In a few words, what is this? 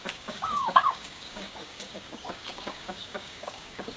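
chicken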